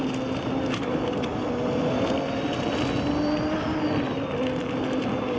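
Inmotion V14 electric unicycle riding along a dirt trail: a steady motor hum whose pitch drifts gently up and down with speed, over the rush of the tyre rolling on dirt and leaf litter.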